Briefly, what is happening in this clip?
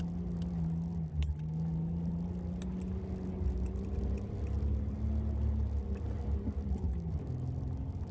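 Off-road vehicle's engine working hard through a dirt course, heard from inside the cab over low rumble.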